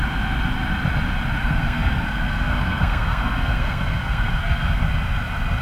Moorlinse, Berlin Buch - near the pond, ambience
10:19 Moorlinse, Berlin Buch
Deutschland, 23 December